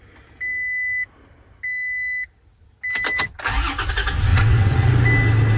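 Two dashboard chimes, then the key clicks and the Toyota Tacoma's 3.5-litre V6 cranks and starts about three and a half seconds in, settling into a steady idle. This is the first start after the oil change, with the engine freshly filled with oil.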